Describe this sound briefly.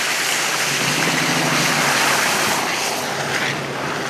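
4x4 truck driving slowly along a snowy, slushy logging road: a steady rush of tyres through snow and slush over a low engine note, with wind on the microphone.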